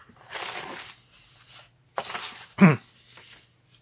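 Cardboard and paper packaging rustling and scraping as a boxed pair of underwear is lifted out of a cardboard shipping box, in two bursts. About three seconds in comes a brief, louder sound that falls quickly in pitch.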